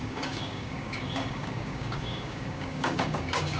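Bakery workplace noise: a steady low hum with light scattered clatter, and two sharp clinks about three seconds in.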